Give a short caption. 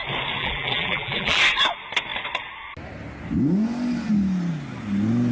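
Dashcam audio with a few short beeps.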